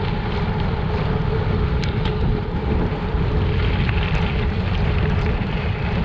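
Wind rushing over the microphone of a camera on a bicycle riding fast, mixed with the rumble of tyres rolling on a gravel road: a steady, loud rush with a faint steady hum and a brief click about two seconds in.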